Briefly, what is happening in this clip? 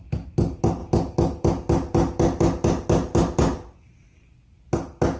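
Small hammer rapidly tapping a pin punch, metal on metal, driving the securing plate retaining pin into a Desert Eagle hammer mechanism housing.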